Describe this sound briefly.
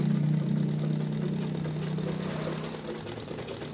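Janome 680 sewing machine running and stitching a buttonhole, driven by a foot treadle and the handwheel instead of its electric motor.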